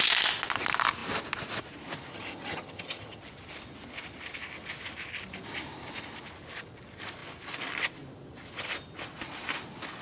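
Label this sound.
paper towel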